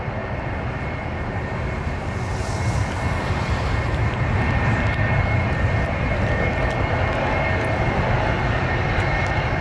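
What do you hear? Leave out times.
Boeing 747 jet engines on landing approach passing close by.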